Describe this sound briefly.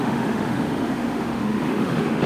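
Caterpillar 320D excavator's six-cylinder diesel engine running under load as it digs, with the engine note swelling as the boom and bucket work.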